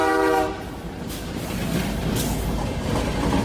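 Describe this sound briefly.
Approaching CPKC freight train led by an SD30C-ECO locomotive sounding its Nathan K3L air horn in four blasts.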